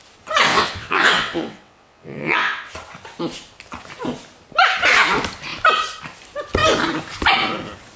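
Dobermanns barking in about six short bursts while they tussle over a bone.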